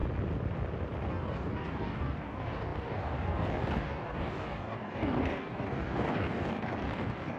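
Steady wind buffeting on the microphone from a moving vehicle, over the rumble of the vehicle driving, with a few louder gusts.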